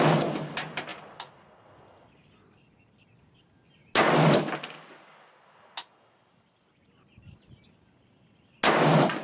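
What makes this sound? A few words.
rifle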